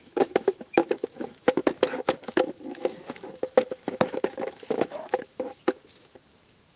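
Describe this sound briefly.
Footsteps crunching through dry leaves, twigs and pine needles, with many short snaps and crackles.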